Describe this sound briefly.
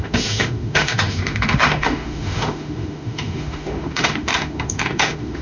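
Scattered light clicks and taps from a metal Blu-ray SteelBook case being handled and opened.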